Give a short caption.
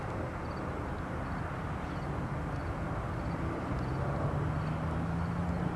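Outdoor field ambience.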